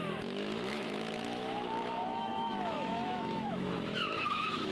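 TVS Apache RTR stunt motorcycles' single-cylinder engines revving up and down over and over, their pitch rising and falling. A brief, wavering high squeal comes about four seconds in.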